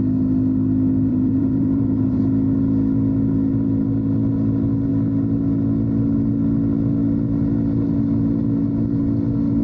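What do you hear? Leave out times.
Yamaha NMAX 155 scooter's single-cylinder four-stroke engine running through an aftermarket DS4 Daeng Sai4 ST1 muffler, holding steady revs at a cruise.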